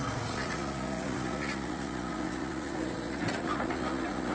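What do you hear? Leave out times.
An old Airman excavator's diesel engine running steadily, its pitch shifting as the hydraulic arm works.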